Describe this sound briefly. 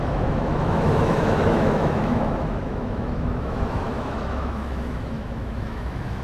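Road traffic passing by.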